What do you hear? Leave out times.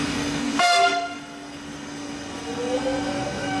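Electric train at a station platform.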